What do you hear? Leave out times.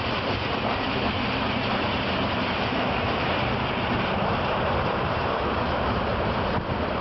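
Loaded covered hopper grain cars of a freight train rolling past: a steady, loud noise of steel wheels on rail and the cars rattling as they pass.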